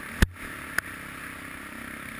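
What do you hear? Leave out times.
Engine of an off-road vehicle running steadily under way, heard through a helmet-mounted camera. A few sharp knocks cut through it.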